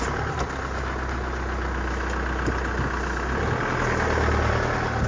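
Car engine running steadily, a little louder in the last couple of seconds, cutting off abruptly near the end.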